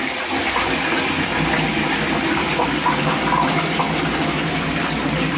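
Toilet flushing: a pretty good flush, a steady rush of water through the bowl that eases slightly near the end.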